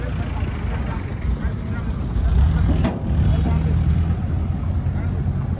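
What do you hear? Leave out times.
Mahindra Bolero's diesel engine running at low revs as the SUV creeps down a car carrier's steel ramp, over a steady hum of road traffic.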